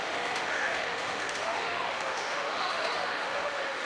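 Several basketballs bouncing on a hardwood gym floor and hitting the rim during warm-ups, over a steady murmur of crowd chatter in a large echoing gymnasium, with a couple of brief high squeaks.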